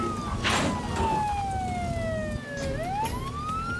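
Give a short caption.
Police car siren wailing in slow sweeps.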